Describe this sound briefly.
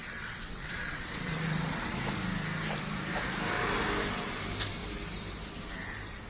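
Birds chirping and calling in outdoor background ambience: many short high chirps throughout.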